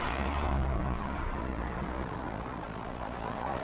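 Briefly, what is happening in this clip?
Road traffic on a busy city street: cars and a double-decker bus passing, with steady engine rumble and tyre noise.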